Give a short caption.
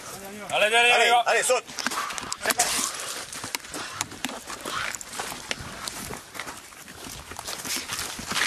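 A soldier crawling through a concrete pipe: irregular scraping and knocking of boots, kit and body against the concrete.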